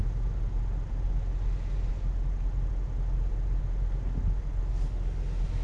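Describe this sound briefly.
Cadillac Escalade ESV at idle, heard from inside the cabin as a steady low rumble.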